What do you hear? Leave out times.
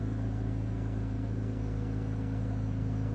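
Large forklift's engine running at a steady, even speed with a constant low hum and no revving, while it slowly shifts a heavy press brake.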